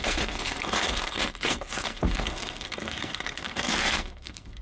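Protective plastic film being peeled off perspex (acrylic) parts and crumpled in the hands: a dense run of small crackles that stops about four seconds in.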